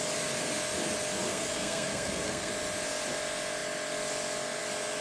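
BigBoi WashR pressure washer running and spraying, a steady hiss of the water jet over the even whine of its pump motor, cutting off suddenly near the end.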